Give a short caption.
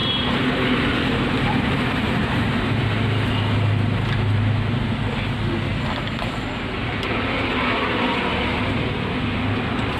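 Steady road traffic noise: a continuous low rumble of passing vehicles.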